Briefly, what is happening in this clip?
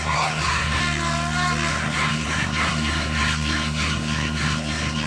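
Radio-controlled 3D helicopter hovering low over the grass: a steady whine from the rotors and motor whose pitch wavers slightly as it manoeuvres.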